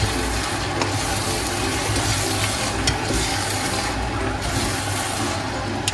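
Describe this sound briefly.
Mee goreng noodles sizzling in a hot frying pan as they are stirred and tossed, with occasional sharp clicks of the utensils against the pan.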